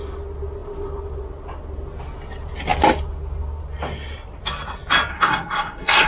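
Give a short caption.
Light clicks and taps of a small tin and its applicator against the wheel studs of a hub as compound is dabbed onto them.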